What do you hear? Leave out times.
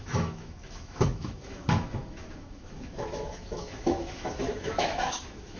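Metal pots and utensils clattering.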